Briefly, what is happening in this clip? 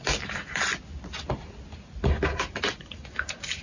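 Photocards and plastic binder pages being handled as cards are slid into the pockets: faint crinkling and rustling of plastic with scattered light clicks.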